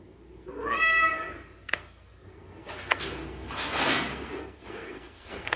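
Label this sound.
cat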